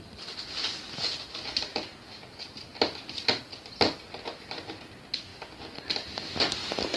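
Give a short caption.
Cairn terrier puppy nosing and pawing at a plastic bag under a stair gate: faint, irregular scratching and crinkling.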